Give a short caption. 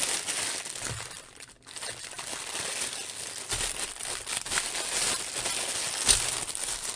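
Plastic diorama panels handled and fitted together, with a few sharp clicks.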